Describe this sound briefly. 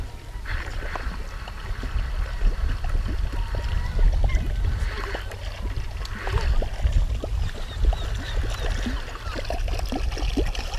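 Wind rumbling on the microphone and water lapping at an aluminium boat.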